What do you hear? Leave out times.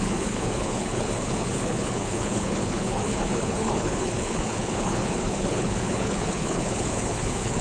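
Double-decker diesel bus idling at close range: a steady engine rumble with a constant low hum, under the continuous noise of an enclosed bus terminus.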